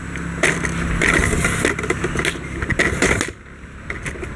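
Footsteps, a sharp step a little over half a second apart, five or six in all, over a low steady rumble.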